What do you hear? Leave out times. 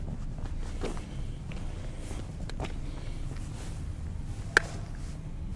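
Footsteps walking over wet grass and paving, irregular and unhurried.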